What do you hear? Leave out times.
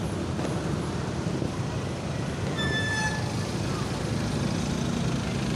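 Steady motorbike and street traffic noise from riding among scooters in a busy street.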